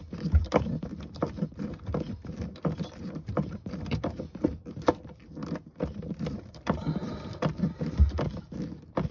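Handling noise from screwing a strap that holds a corrugated plastic dishwasher drain hose to the top of a sink cabinet: irregular clicks, scrapes and small knocks of the hose, strap and screwdriver, with a dull thump about half a second in and another near the end.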